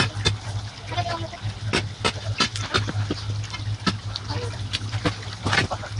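Irregular sharp clinks, about ten in a few seconds, of a steel rock bar striking rock as a big rock is dug and pried out of the ground.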